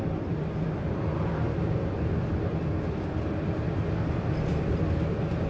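Scania N230UD double-deck bus running steadily, heard from inside the upper deck: a constant low diesel drone with a steady whine over it.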